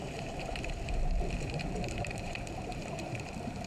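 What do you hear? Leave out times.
Scuba diver breathing through a regulator underwater.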